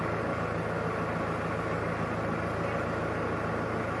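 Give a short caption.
Narrowboat engine running steadily, a low even drone with no change in speed.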